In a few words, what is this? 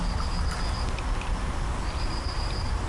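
cricket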